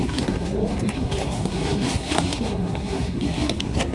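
Indoor airport terminal ambience: a steady low hum with faint distant voices and scattered small clicks and rustles close to the microphone.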